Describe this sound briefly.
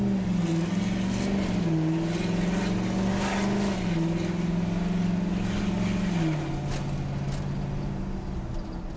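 A Chevrolet squarebody pickup's 6.0 L Gen 4 V8 pulling hard, heard from inside the cab.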